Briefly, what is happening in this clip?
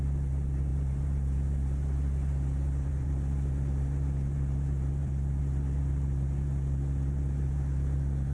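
Twin Rotax 912 four-cylinder engines and propellers of a Tecnam P2006T in flight, heard inside the cabin as a loud, steady drone.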